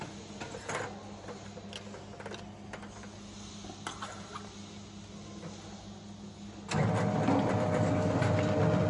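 Semi-automatic aluminium can seamer humming, with light clicks and knocks as cans and lids are handled on its turntable. About seven seconds in, a much louder whirring with a steady whine starts as the seaming head spins the can and crimps the lid on, lasting about two and a half seconds.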